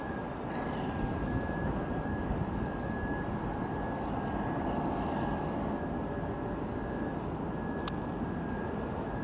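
Distant Auckland Transport AM class electric multiple unit running along the line: a steady low rumble with a thin steady whine above it. There is a single sharp click about seven and a half seconds in.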